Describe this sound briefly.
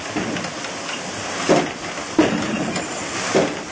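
Old water-powered sawmill with a reciprocating frame saw, running.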